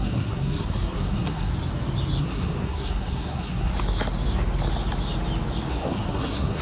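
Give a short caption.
Small birds chirping over and over in the background over a low outdoor rumble, with a few sharp taps scattered through.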